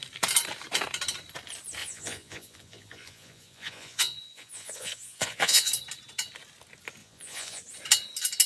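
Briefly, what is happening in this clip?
Steel scaffolding pipes and bolted swivel clamps clinking and clanking as they are handled and fitted together, in scattered clusters of sharp metal knocks, some ringing briefly.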